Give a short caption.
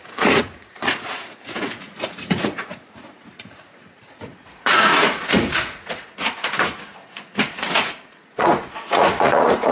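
Wooden 2x4 boards knocking together and thudding onto a stack as they are handled and set down, a long run of sharp knocks and clattering rattles with short pauses.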